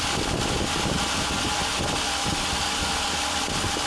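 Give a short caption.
Steady fan-like mechanical whir with a constant high hum, broken by frequent irregular soft low knocks.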